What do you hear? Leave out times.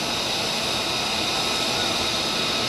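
Jet engine running at idle.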